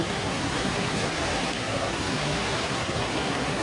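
A loud, steady rushing noise with no distinct events.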